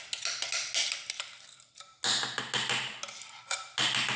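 A spoon tapping and scraping against a mixing bowl as thick cake batter is scraped out into a cake pan: a rapid series of sharp taps, with a short lull about halfway through.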